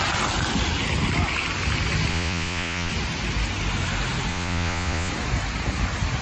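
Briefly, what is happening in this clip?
Wind buffeting the microphone in a steady low rumble.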